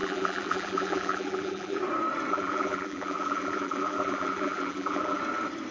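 Hydraulic pump and motor of a radio-controlled scale model John Deere excavator whirring steadily as it works its boom and bucket. From about two seconds in, a higher whine cuts in and out four times.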